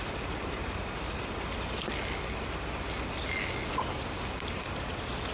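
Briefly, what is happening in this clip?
Outdoor forest ambience.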